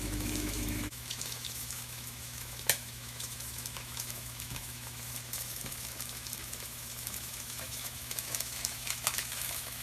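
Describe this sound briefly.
Floured Spanish mackerel fillets frying in hot peanut oil in a nonstick skillet.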